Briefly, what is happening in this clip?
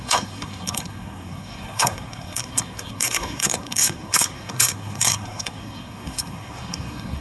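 Hand ratchet wrench with a 13 mm socket clicking in short, irregular runs as the nut is backed off the hinge bolt of a cantilever patio umbrella.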